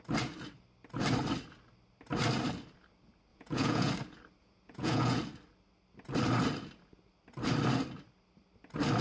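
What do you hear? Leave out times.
Breville Sous Chef BFP800XL food processor motor pulsed in about ten short bursts.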